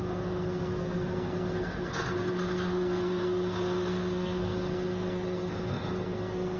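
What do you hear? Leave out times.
Road noise heard from inside a moving vehicle: a steady engine drone with tyre and wind noise.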